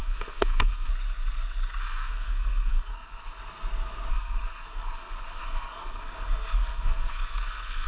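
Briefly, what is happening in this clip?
Wind buffeting the microphone of a skier moving downhill, with the hiss and scrape of skis on packed snow and frequent short scraping clicks.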